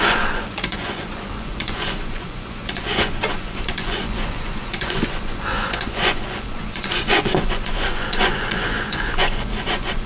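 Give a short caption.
Irregular sharp clicks of a computer mouse, some in quick pairs, as files are picked one after another.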